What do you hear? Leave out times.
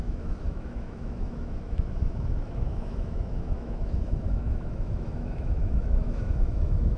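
Wind buffeting the microphone in a low rumble, over the faint steady hum of an Evinrude outboard motor driving a small fishing boat past at cruising speed.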